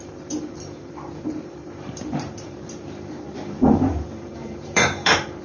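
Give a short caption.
Steel kitchen utensils clinking and knocking as ghee is tipped from a bowl into a steel kadhai.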